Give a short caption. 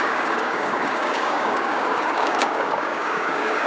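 Steady rush of wind and road noise from a camera riding a road bike at speed, with motor traffic passing on the highway alongside. A few sharp clicks break through now and then.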